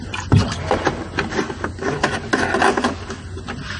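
Irregular clicking and knocking at the coolant expansion tank of a Porsche 996 Turbo as the filler tube is handled and pulled out of the filler neck, a cluster of about two and a half seconds with one more knock near the end.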